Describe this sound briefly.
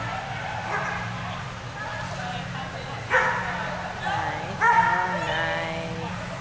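A dog whining and yipping in short, high-pitched calls that come in a few clusters.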